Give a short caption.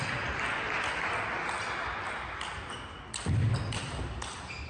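Table tennis ball being played back and forth in a rally: quick, sharp clicks of the ball off the bats and the table, with three heavier thuds spread through it.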